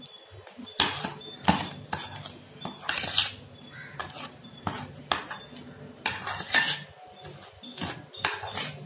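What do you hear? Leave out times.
Metal spoon scraping and clinking against a bowl as thick dough of powdered biscuits, sugar, flour and milk is stirred.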